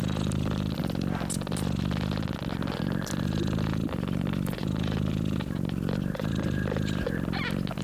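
Calico mother cat purring steadily while nursing her newborn kittens, the low rumble dipping briefly about once a second with her breathing.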